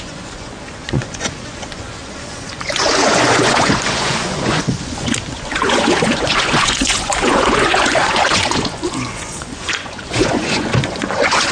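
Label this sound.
boat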